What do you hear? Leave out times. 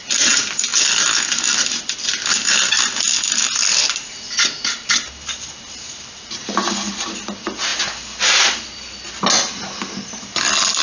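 Hand-cranked drill boring into pallet wood, with its gears clicking and the bit cutting in several long spells, and a few sharp knocks in between.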